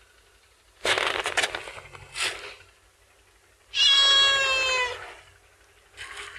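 A cat meows once, about four seconds in: one long, clear call of about a second whose pitch sinks slightly at the end. Before it, starting about a second in, there is a second and a half of scuffly noise.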